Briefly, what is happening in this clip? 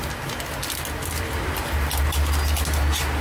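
Thin plastic packaging crinkling and clicking as hands handle a bagged router bit.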